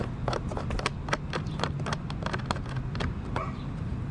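Irregular light clicks and taps of hard plastic parts being handled during SUP board assembly, over a steady low background rumble.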